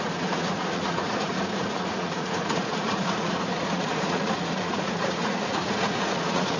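Rain falling steadily on a car's windshield and roof, heard from inside the cabin as an even hiss with fine ticks of drops, over a low steady hum from the car.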